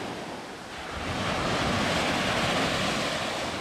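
Sea surf breaking and washing up a sandy beach, swelling to its loudest a couple of seconds in and easing slightly toward the end, with wind rumbling on the microphone.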